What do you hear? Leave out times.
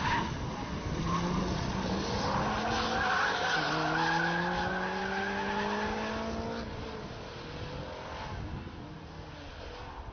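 A sedan driven hard through an autocross cone course.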